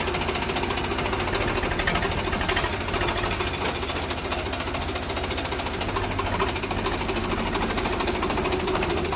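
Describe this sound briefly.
Swaraj 744 FE tractor's three-cylinder diesel engine idling steadily.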